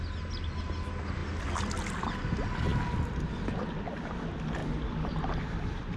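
Wind buffeting the microphone over moving river water, with a few light knocks, the loudest about three seconds in.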